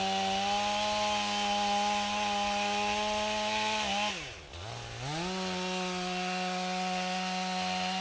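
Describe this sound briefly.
Chainsaw held at full throttle while cutting into the trunk of a large old cedar, its revs dipping and climbing back several times as it works the cut.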